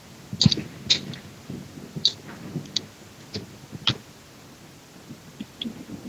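Several separate computer mouse and keyboard clicks over near-silent room tone, the loudest a little past three and a half seconds in.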